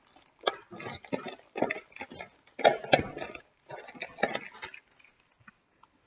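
Cellophane wrap crinkling and crackling as it is peeled off a trading card box, in irregular bursts of clicks and rustles that thin to a few scattered clicks about four and a half seconds in.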